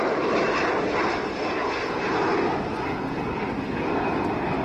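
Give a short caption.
Boeing 737 jet climbing out after takeoff, its twin engines at takeoff power.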